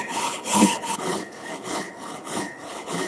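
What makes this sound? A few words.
hand saw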